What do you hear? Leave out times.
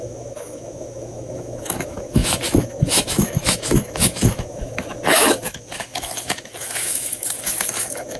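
Glossy slime being worked by hand, with bursts of sticky clicks and crackles as it is pressed, stretched and pulled apart, separated by quieter stretches. A faint steady hum runs underneath.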